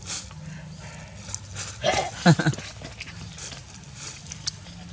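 A puppy gives one short, yelping whine about two seconds in, with faint crinkly rustling of a plastic bag around it.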